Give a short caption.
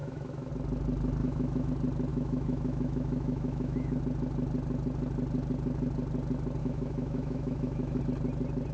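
Subaru WRX STI's turbocharged flat-four idling steadily through an AWE Touring exhaust, with a fast, even pulse.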